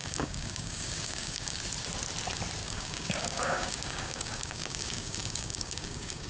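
Wood campfire crackling, with irregular sharp pops and a low hiss. About three seconds in there is a short shuffle of wood as logs are pushed into the fire.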